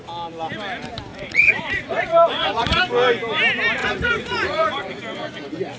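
Several men shouting and calling out over one another, with a single sharp knock about two and a half seconds in.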